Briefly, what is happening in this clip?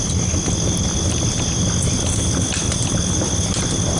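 Wood campfire crackling, with a few sharp pops, over a steady low rumble and a constant high-pitched tone.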